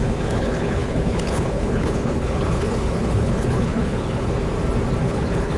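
Steady low hum of room tone with a few faint, short clicks of small handling noise.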